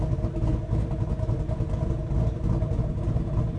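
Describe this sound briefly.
Steady ship's engine drone: a low rumble under a hum of several unchanging tones.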